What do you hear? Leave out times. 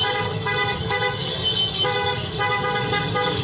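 Many motorcycle and scooter horns honking at once in long, held blasts of several different pitches, breaking off briefly a few times, over a low rumble of idling engines.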